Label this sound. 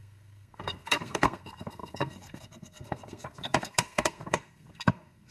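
pipe clamp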